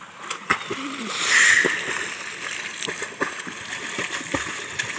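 Water splashing from a swimmer's kicking legs as he pushes a man on an inner tube across open water. Uneven splashes start about half a second in and are loudest near two seconds.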